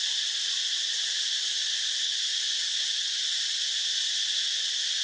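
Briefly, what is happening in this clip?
Steady, high-pitched drone of an insect chorus, unbroken throughout.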